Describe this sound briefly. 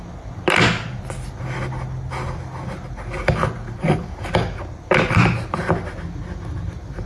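Handling noise of a Nikon Nikkor 28mm f/2.8 manual-focus lens being turned in the hand on its plastic rear cap: scattered light clicks and knocks of metal and plastic.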